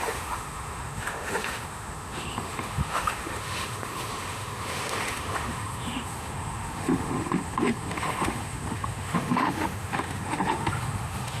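Feet stepping and wading into shallow muddy water, with wet splashes and squelches. It starts with faint scattered sounds, and several loud splashes come in the second half, over a steady low background rumble.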